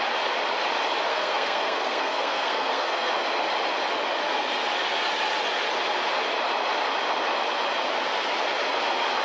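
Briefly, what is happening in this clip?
Freight train of enclosed double-deck car-transport wagons rolling past, a steady, unbroken rush of wheel and rail noise.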